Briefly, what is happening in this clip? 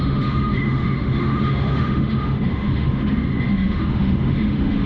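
EMD E9 diesel streamliner locomotives pulling a passenger train past, a steady engine drone with train noise.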